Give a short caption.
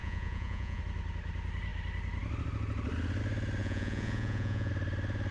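Motorcycle engine and exhaust heard from the moving bike, running steadily with its pitch rising and falling several times as it speeds up and slows down. A steady high whine and a heavy low rumble run under it.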